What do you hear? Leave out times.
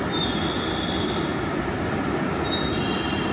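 Tsukuba Express electric train standing at the platform with its doors open, its onboard equipment giving a steady low hum. Two knocks.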